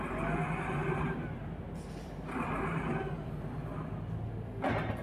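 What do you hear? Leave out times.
Wheel loader's diesel engine running, surging louder a few times as the fork attachment is raised and brought down on a tire.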